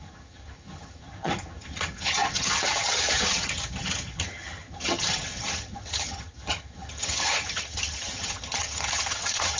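Plastic padded mailer crinkling as it is handled and pressed, with a couple of sharp snaps, the louder one near the end.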